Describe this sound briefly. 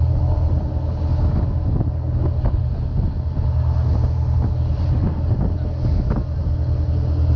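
Sportfishing boat's engine running steadily under way, a constant low drone, with water rushing past the hull and wind on the microphone.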